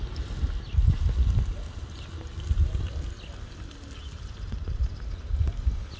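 Sausages and potatoes sizzling in fat on a tanjurača, a steel plough-disc pan over a wood fire, a steady hiss with small pops. Gusts of wind on the microphone give an uneven low rumble.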